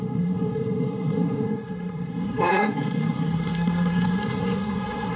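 Road traffic noise with a steady engine hum, broken by a single short car-horn toot about two seconds in, the loudest sound.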